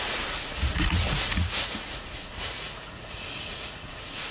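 Soft rustling and a few light clicks from a cat grooming its fur close up, with a short low bump about a second in.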